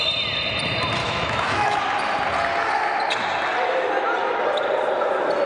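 Basketball game on a hardwood court in a large hall: the ball bouncing, with players' voices and shouts over a steady hall din, and a brief high tone near the start.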